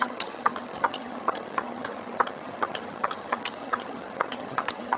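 Table tennis rally: the ball clicking off rubber bats and the table in a quick, even run of sharp ticks, about three a second.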